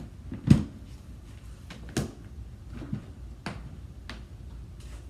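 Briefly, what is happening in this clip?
Irregular knocks and clacks of a white plastic box being handled by hand.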